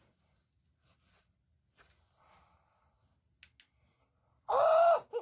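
A person's voice lets out a loud, high cry, then a quick run of about seven short laughing notes that fall in pitch, like a mock-sinister laugh. Before it there are only a few faint clicks and rustles.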